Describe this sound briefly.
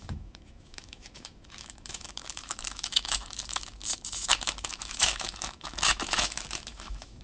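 Foil baseball card pack wrappers being torn open and crinkled by hand, in repeated rustling bursts broken by short pauses.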